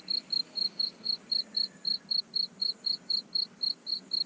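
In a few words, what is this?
cricket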